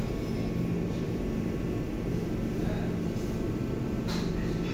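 Steady low rumble and hum of commercial kitchen ventilation machinery, with a brief clink or knock about four seconds in.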